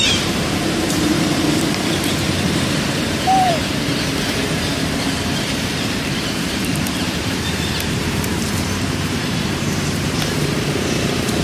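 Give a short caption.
Outdoor background ambience.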